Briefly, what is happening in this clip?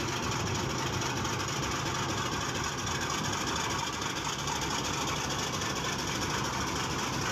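Pakistan Railways HBU-20 diesel locomotive running as it pulls a container freight train slowly past at close range, with a steady low engine note.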